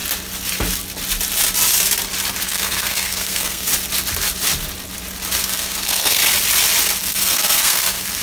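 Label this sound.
plastic wrap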